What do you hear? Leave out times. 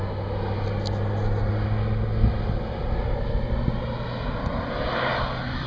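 Thrush 510 turboprop crop-dusting plane making a low pass.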